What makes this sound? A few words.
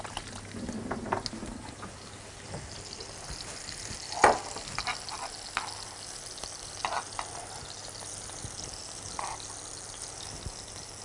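frying salmon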